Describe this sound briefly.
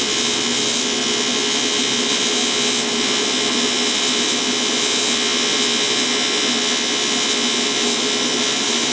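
AC TIG welding arc from an AHP AlphaTIG 200X on aluminum: a steady, loud electrical buzz held through a long bead.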